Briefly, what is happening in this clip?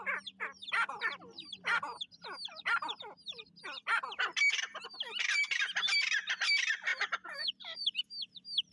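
Grey francolin hen and chick calling.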